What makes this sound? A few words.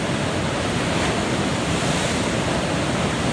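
river rapids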